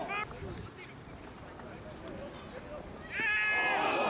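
A person's voice shouting: a short call at the start, then a long, high, held shout near the end, the loudest thing here.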